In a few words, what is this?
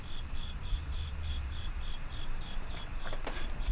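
cricket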